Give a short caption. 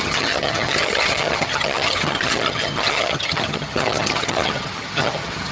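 Wood campfire crackling, with many sharp pops and snaps scattered throughout.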